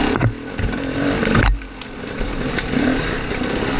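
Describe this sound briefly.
Off-road dirt bike engine running under constant throttle changes, the revs rising and falling as it rides a rough woods trail. Sharp knocks from the bike hitting bumps and obstacles come several times.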